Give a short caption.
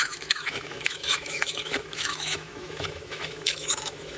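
Thick freezer frost being crunched and scraped: an irregular run of many short, squeaky crunches, over a steady low hum.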